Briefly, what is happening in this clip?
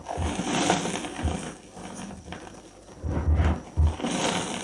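Reformed gym chalk, dyed red, crushed and crumbled between the fingers.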